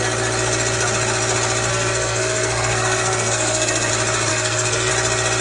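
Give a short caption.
Boat engine running steadily at cruising speed.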